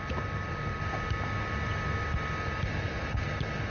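A football kicked and touched on grass: short dull thuds at irregular intervals, roughly one to two a second, over a steady background hum.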